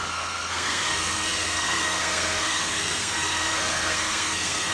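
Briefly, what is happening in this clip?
Handheld hair dryer blowing steadily, a thin whine over the rush of air.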